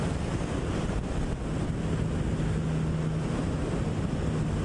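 Wind rushing over the rider's microphone, with the Suzuki GSX-S1000's inline-four engine running at steady revs under it. The engine's steady note grows stronger about two seconds in.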